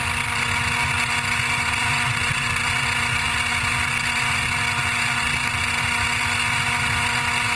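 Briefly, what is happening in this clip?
IAME Leopard 125cc two-stroke kart engine at full throttle, heard onboard.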